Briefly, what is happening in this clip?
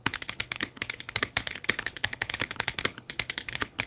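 Feker K75 mechanical keyboard with stock Feker Corgi linear switches and double-shot PBT keycaps being typed on.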